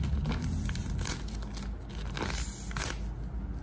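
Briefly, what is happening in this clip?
Handmade paper squishy shaped like a chip bag crinkling as it is squeezed and handled.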